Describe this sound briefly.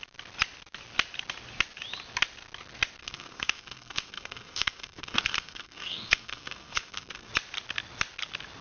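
Sharp cracks of Crosman 1377 multi-pump pneumatic pellet pistols firing at balloon targets.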